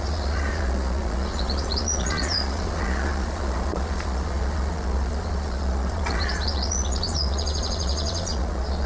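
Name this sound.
house martin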